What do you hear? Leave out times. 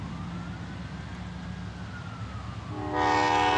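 Amtrak GE P42DC locomotive's multi-chime air horn sounding the grade-crossing signal as the train approaches: long, long, short, long, with the last blast held.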